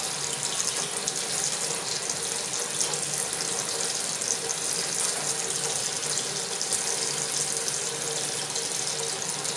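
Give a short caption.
Kitchen tap running steadily into a stainless steel sink that is already full of water, a constant splashing hiss.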